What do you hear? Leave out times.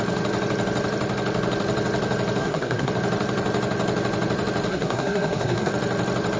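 Brother FS101 sewing machine running at a steady speed, sewing a straight-stitch seam through the fabric of a pillow cover.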